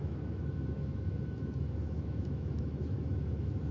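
Cabin noise of a Boeing 737-700 climbing out after take-off: a steady, loud low rumble of its CFM56-7B turbofans and airflow, heard from a seat over the wing, with a faint steady whine above it.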